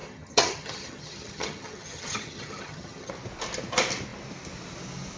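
A robot vacuum cleaner being handled and pulling away from its dock, with a few scattered plastic knocks and taps, the sharpest about half a second in.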